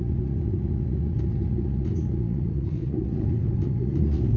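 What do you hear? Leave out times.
A double-decker bus's diesel engine and loud exhaust, heard from inside the passenger saloon, running with a steady low drone and light rattles and clicks.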